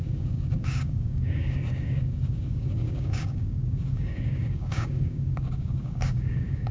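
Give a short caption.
Pen writing on paper.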